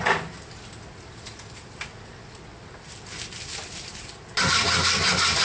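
A hacksaw cutting through the metal prongs of a mains plug clamped in a bench vise: quick, even back-and-forth strokes that start suddenly about three-quarters of the way in, after a brief rustle and a quiet stretch.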